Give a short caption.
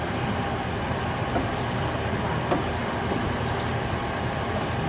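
Ground pork and diced potatoes and carrots sizzling steadily in a stainless steel sauté pan as they are stirred with a wooden spoon, with a few light knocks of the spoon against the pan.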